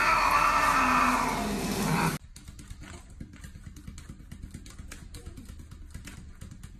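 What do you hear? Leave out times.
Wet cats yowling and meowing while being bathed. A long loud yowl comes over the hiss of a running hand-held shower head.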